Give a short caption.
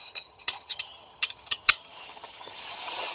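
Steel socket tools clinking as sockets and extension bars are handled and fitted together: a run of sharp metallic clinks, some with a brief high ring, after a short rustle.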